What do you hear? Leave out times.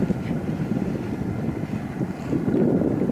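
Wind buffeting the camera microphone on a moving bicycle.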